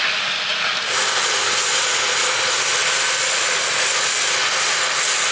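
Versatile 315 tractor working in the field, pulling a disc cultivator and roller: a steady, loud rush of engine and machinery noise. The sound shifts abruptly about a second in, turning brighter and hissier.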